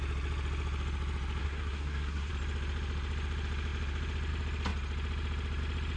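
Motorcycle engine idling steadily on its first start after months of winter storage. A single sharp click sounds about four and a half seconds in.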